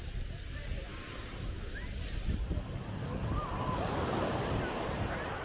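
Small ocean waves breaking and washing up the sand, with a swell of wash in the second half, wind on the microphone and distant voices of people on the beach.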